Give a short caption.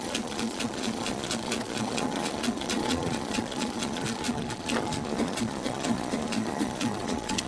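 Cable-hauled steam cultivator working across a field: a steady, dense clatter and rattle of its metal frame, wheels and tines, with a steady hum underneath.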